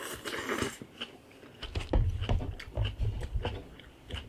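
Close-up eating sounds: a crisp, crackly bite into a fried chicken burger, then chewing with wet clicks and soft thuds, about three chews a second.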